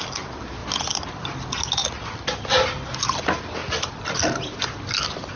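Close-up chewing of crunchy tortilla chips, a run of irregular crisp crunches.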